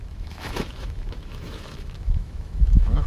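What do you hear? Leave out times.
Plastic bags of fish bait rustling and crinkling as they are handled.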